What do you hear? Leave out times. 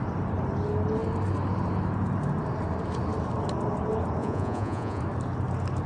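Claws of small Yorkshire terriers ticking on a concrete patio as they trot about, over a steady low hum.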